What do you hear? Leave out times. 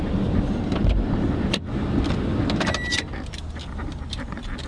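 Steady cabin hum of a 2014 Toyota RAV4 idling, heard from inside the car.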